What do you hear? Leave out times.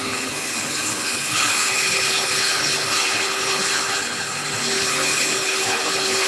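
Table saw running steadily.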